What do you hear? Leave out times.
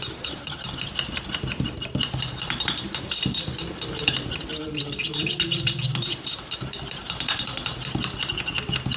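A thin utensil stirring fast in a small stainless-steel pot, clicking rapidly and steadily against the metal as two heated phases of a hand cream are beaten into an emulsion.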